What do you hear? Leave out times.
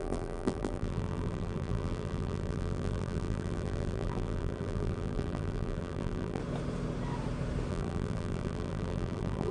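Narrow-gauge train running.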